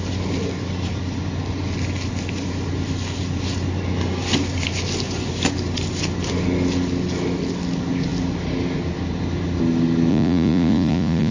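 A steady low machine hum, joined about two-thirds of the way through by a second, higher hum that grows stronger near the end, with a few faint clicks.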